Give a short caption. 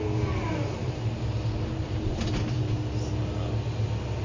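Volvo EC160 excavator's diesel engine running steadily, heard from inside the cab, with the hydraulics whining up and down in pitch as the boom and bucket move.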